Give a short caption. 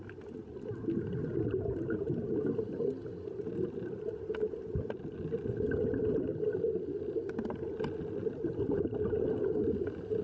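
Muffled underwater noise heard through an action camera's waterproof housing.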